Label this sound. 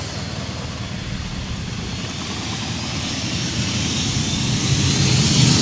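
aircraft engine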